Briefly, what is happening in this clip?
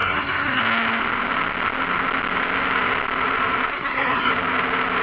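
Mazda MX-5 race car's four-cylinder engine running at racing speed, heard from inside the cockpit, with steady road and wind noise and only small shifts in engine pitch.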